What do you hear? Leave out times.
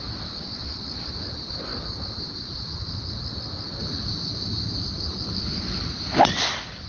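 Driver striking a golf ball off the tee.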